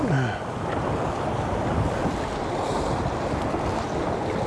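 Wind buffeting the microphone and water rushing and splashing along the hull of a heeled J70 sailboat driving through choppy water in strong wind, as a steady loud rush.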